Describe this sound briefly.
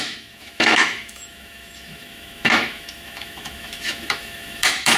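Small hammer tapping pins into the back of a holster insert block: a quick run of about five light taps, a couple of handling knocks.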